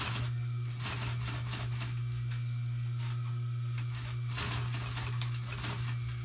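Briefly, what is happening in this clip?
Industrial sewing machine with its electric motor humming steadily.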